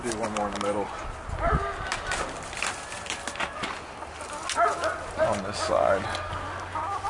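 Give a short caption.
Backyard chickens clucking in short calls, with scattered sharp clicks throughout.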